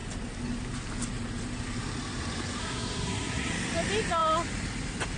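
Road traffic at a city intersection: a steady low engine hum, with a passing vehicle swelling louder over the second half.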